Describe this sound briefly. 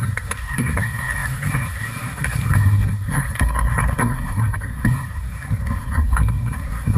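Wind buffeting the microphone aboard a sailing keelboat under way, with scattered knocks and clicks from the deck gear as the crew work the sheets and winches.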